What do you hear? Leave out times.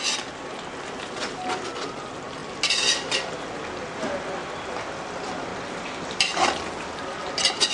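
Chicken pieces sizzling in masala in an aluminium pot.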